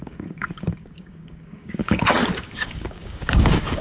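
Water splashing and sloshing in the muddy shallows at a pond's edge, with two louder splashes, one about two seconds in and a louder one near the end.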